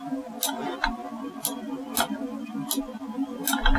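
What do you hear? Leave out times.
Several faint, scattered clicks of a computer mouse over near-silent room tone with a faint steady hum.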